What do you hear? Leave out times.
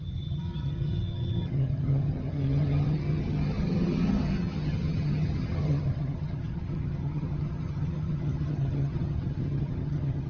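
Road noise inside a moving car in heavy traffic.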